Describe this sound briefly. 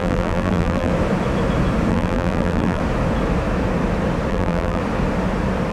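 Sapporo Municipal Subway Toho Line 9000-series rubber-tyred train running between stations, heard from inside the car.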